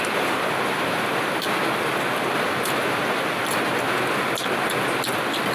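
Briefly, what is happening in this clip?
Close-up eating sounds of a person eating soft khichdi-style rice by hand.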